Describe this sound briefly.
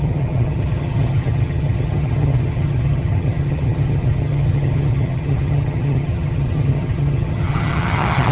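Tractor engine running steadily under load, driving a grain cart's unloading auger as soybeans pour into a semi trailer.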